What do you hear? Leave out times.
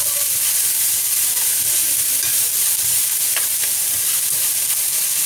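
Minced lemongrass and chilli sizzling in a little olive oil in a nonstick frying pan as they are stirred, with a steady hiss and occasional clicks of the utensil against the pan.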